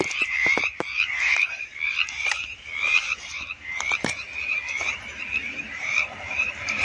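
A chorus of mountain chorus frogs calling, many short calls repeating and overlapping, with scattered sharp clicks and scuffs close by.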